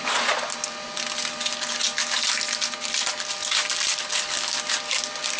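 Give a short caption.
Trading cards and pack wrappers being handled.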